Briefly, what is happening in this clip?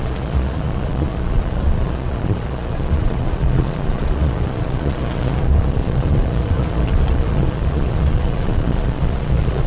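Heavy rain pelting a car's roof and windshield, heard from inside the car.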